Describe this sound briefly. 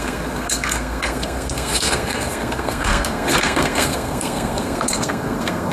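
Small screwdriver working screws out of the plastic handle and cover of a Sony PMW-EX1 camcorder: scattered light clicks and taps.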